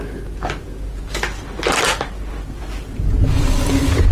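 Objects being handled close to the microphone: scattered clicks and a sharp knock about one and a half seconds in, then a longer rustle with low bumps over the last second and a half.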